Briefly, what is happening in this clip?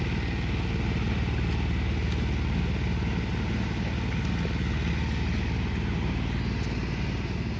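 Greaves 10 HP engine of a BCS three-wheel reaper binder running steadily as the machine cuts wheat.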